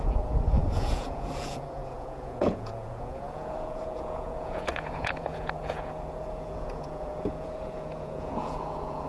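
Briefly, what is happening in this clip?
Pneumatic brad nailer driving nails into pine boards.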